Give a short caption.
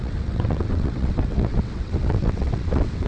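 Strong maestrale wind buffeting the microphone with a constant low rumble, over choppy surf breaking and washing in the shallows with frequent splashes of foam.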